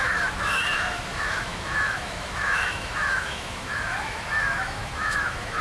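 Crows cawing in a steady run of short, harsh calls, about two a second.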